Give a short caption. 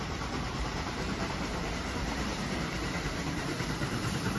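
Steam-hauled heritage passenger train approaching and running through the station.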